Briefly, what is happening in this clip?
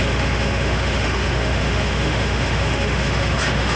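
Log truck's diesel engine idling steadily.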